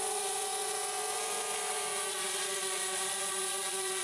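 DJI Spark drone hovering close by, its four motors and propellers giving a steady buzzing hum with a high whine over it, the pitch wavering slightly. The aftermarket (KW) propellers are on and it is holding a normal, steady hover.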